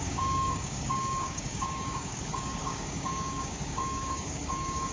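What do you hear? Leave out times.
A truck's reversing alarm beeps at an even pace over the low rumble of a diesel engine.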